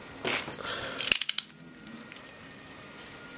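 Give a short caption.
Cellophane wrap on a small card box crinkling as fingers pick at it, with a run of sharp clicks from a snap-off utility knife as its blade slider is pushed out.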